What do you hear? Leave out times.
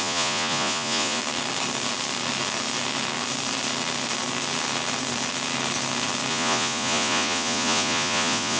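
MIG welding arc running steadily while a fillet weld is laid on a lap joint of 1/4-inch hot-rolled steel flat bar, the gun dragged forward and back along the joint.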